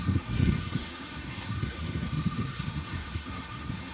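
Steady electric buzz of the giant-scale RC airplane's servos, powered on with the throttle set wide open, over low rumbling handling or wind noise in the first second.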